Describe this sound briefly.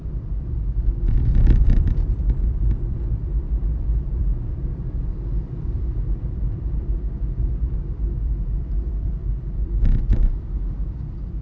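Car driving on an open road: steady low engine and tyre rumble with a faint constant hum.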